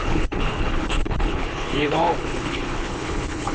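Wind buffeting the microphone in a loud, low rumble while riding a motor scooter, with the scooter's engine running underneath. The sound cuts out briefly about half a second in.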